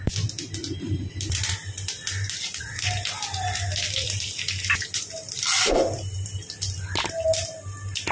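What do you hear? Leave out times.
Hot oil sizzling and crackling in a nonstick frying pan as a tempering of urad dal, cumin, dried red chillies and curry leaves fries while being stirred.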